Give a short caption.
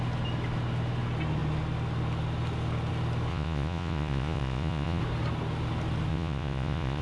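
Caterpillar 3208 V8 diesel in a White 4-225 four-wheel-drive tractor running steadily under load, pulling a tandem disc harrow whose blades cut through corn stubble and soil.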